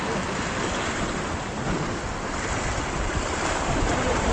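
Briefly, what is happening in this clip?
Shallow surf washing around the wader's legs, with wind buffeting the microphone.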